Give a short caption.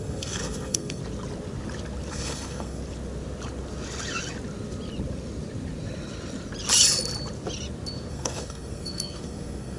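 Water sloshing and lapping around a kayak, with scattered knocks and clicks and a couple of louder splashes.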